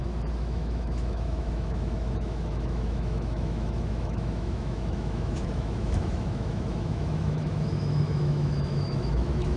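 Steady road and wind rumble of a car driving along a road, heaviest in the low end. A faint low hum rises over it for a couple of seconds near the end.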